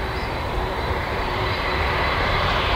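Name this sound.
aircraft engine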